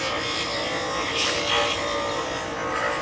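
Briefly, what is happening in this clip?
Bench grinder running with a steady hum while a wooden starfish cut-out is pressed against the spinning wheel.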